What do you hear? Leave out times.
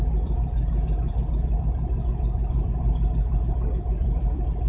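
A vehicle engine idling steadily, an even low drone that does not change.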